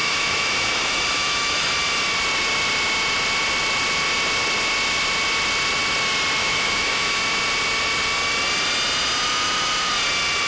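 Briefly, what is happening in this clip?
Blade 120 SR micro RC helicopter in flight, heard from a camera mounted on it: a steady electric motor and gear whine over the rush of the rotor, rising and dipping slightly in pitch with the throttle.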